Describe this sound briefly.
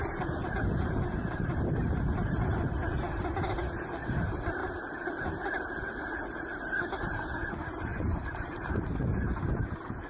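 Steady, dense din of a large flock of Eurasian wigeon and northern pintail on the water, many calls blending into one continuous mass of sound.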